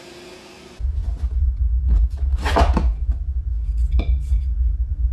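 Wooden workpiece knocking against a wooden tabletop as it is set down and handled: a few short knocks, the loudest about two seconds in, over a low rumble.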